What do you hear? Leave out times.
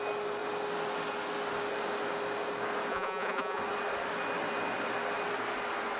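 ProTeam MegaVac backpack vacuum running steadily, sucking air through its wand and floor tool across a hardwood floor: an even rush of air with a steady motor whine.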